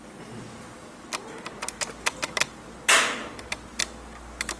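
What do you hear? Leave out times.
Felt-tip marker drawing on a flip chart pad: a run of sharp taps and short strokes.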